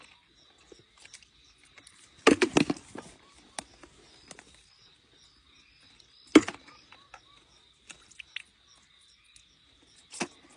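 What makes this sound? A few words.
tongs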